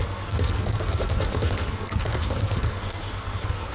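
Computer keyboard being typed on: rapid, irregular key clicks.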